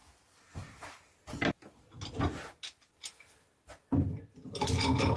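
Thin wooden strips being set down and shifted on a wooden board on a workbench: scattered knocks with one sharp knock about one and a half seconds in, and a longer scraping rub near the end.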